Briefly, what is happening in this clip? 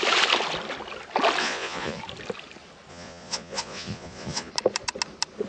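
Multiplier fishing reel clicking in quick runs while a hooked catfish is played on a bent rod, between swishes of moving water and clothing.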